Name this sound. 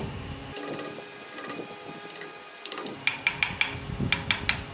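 chisel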